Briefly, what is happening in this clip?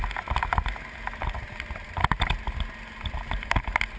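Go-kart engine running at speed around a track, picked up by a camera mounted on the kart, with heavy wind buffeting on the microphone.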